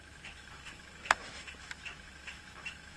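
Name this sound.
ticking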